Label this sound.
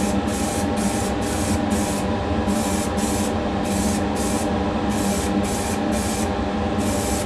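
paint spray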